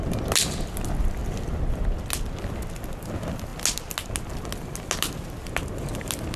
Dartington, Devon, UK - soundcamp2015dartington crackling fire
2 May 2015, 18:33